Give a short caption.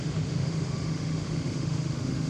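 Outdoor background noise.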